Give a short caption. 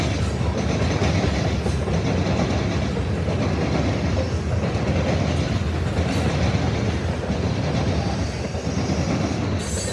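Norfolk Southern covered hopper cars of a freight train rolling past: a steady rumble of steel wheels on rail, with a repeating clickety-clack as the wheels pass over the rail joints.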